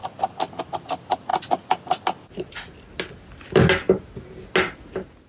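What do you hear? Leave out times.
Small flat-bit screwdriver backing a band screw out of a Casio Pro Trek PRG-240 watch.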